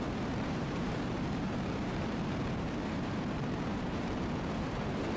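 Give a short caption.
MD 530F Cayuse Warrior helicopter: steady turbine and rotor drone with a high whine inside the cockpit in flight.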